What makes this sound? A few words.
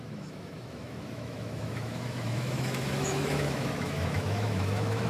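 vehicle engine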